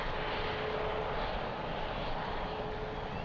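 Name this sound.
jet airliner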